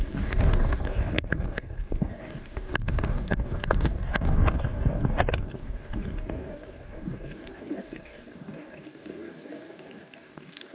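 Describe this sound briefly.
Muffled water rushing and gurgling heard underwater through a GoPro's waterproof housing as the snorkeler swims, with scattered sharp clicks.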